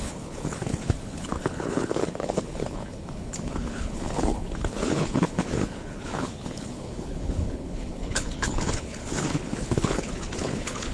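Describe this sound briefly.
Footsteps in snow, slow and irregular, with faint rustling between them.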